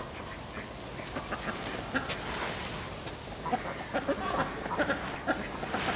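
Geese cackling, a scattered run of short calls that grows busier in the second half.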